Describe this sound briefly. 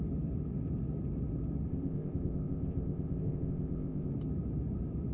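Steady, even rumble inside the cabin of an Airbus A320-200 climbing after takeoff: engine and airflow noise heard from a window seat over the wing, with a few faint steady tones above it.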